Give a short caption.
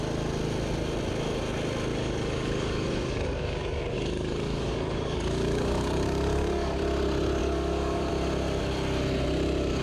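Coleman CT200U minibike's small single-cylinder four-stroke engine running fast with its throttle stuck open, with no throttle input.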